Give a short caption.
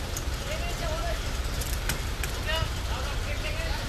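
Truck engine running with a steady low rumble, with faint voices in the background and a few light clicks.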